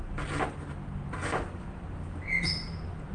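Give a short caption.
Kitchen knife slicing ginger root on a cutting board.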